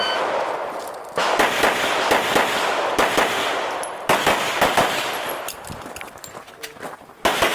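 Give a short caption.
Pistol fire in rapid strings of several shots each, about five strings with short pauses between them as the shooter moves between positions.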